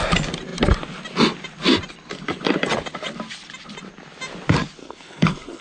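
Digging tool striking into stony ground, about six separate chops spread unevenly, as a metal detector target is dug out.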